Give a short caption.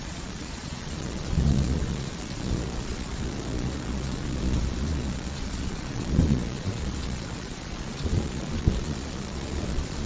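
Steady pouring rain with thunder rolling through it in several low rumbles.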